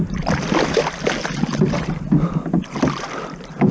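Water splashing as a hooked snook thrashes at the surface beside a plastic fishing kayak, mixed with a series of short knocks against the hull, the loudest near the end.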